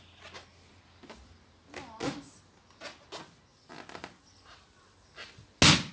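Large latex balloon squeezed in a hug, giving short squeaks and rubbing noises against clothing, then bursting with one loud bang about five and a half seconds in.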